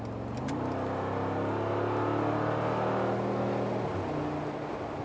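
Mercedes-AMG G63's twin-turbo V8 heard from inside the cabin, pulling at highway speed. The engine note steps up about half a second in, climbs slowly, then drops back about three and a half seconds in.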